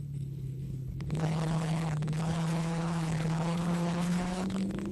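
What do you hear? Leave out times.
Engine of a 1978 Dodge Challenger hill-climb race car under load, heard from inside the cabin on a small action camera.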